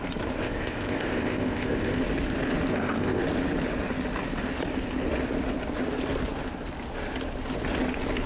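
Mountain bike riding fast down a dirt singletrack: steady tyre and trail noise with a low hum running through it, and a single sharp knock about four and a half seconds in.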